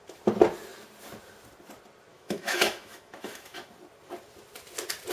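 A cardboard motherboard retail box being opened by hand. Three short knocks and rustles of the lid and packaging come about half a second in, around two and a half seconds in and near the end, with quiet handling between them.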